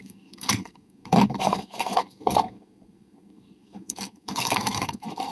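Plastic rustling and clicking as tin can badges in plastic wrappers are handled and slotted into a clear plastic organizer case, in short bursts with a pause of about a second in the middle.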